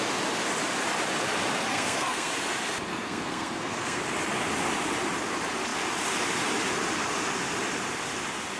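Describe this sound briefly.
Surf breaking and washing up a sandy beach: a steady rushing noise that jumps abruptly in level a few times.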